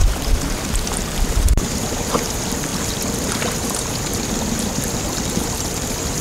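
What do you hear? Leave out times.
Steady outdoor hiss picked up by a trail camera's microphone.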